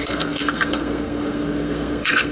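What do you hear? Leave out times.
Eggs being cracked open by hand over a frying pan: scattered clicks and taps of breaking eggshell.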